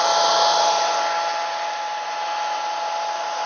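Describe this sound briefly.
Handheld hair dryer running steadily, a rush of air with a steady whine, drying wet watercolor paint.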